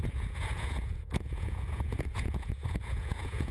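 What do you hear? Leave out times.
Wind buffeting a GoPro's microphone on the nose of a 210 cm alpine hardboot snowboard as it carves, with a deep steady rumble and the hiss of the board's edge on snow.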